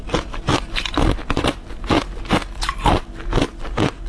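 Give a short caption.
Clear ice cubes being bitten and chewed, a fast, continuous run of sharp crunches, picked up close by a clip-on microphone at the throat.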